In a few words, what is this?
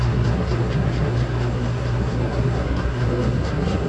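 dog panting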